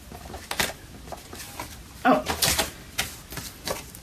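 Cardstock and papers being handled and shuffled on a tabletop: scattered light rustles and taps, with a louder paper rustle about two and a half seconds in, just after a brief murmur of voice.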